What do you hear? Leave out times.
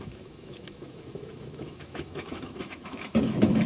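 Wooden blocks cut from boards knocking against each other and on a glass tabletop as a child handles and stacks them.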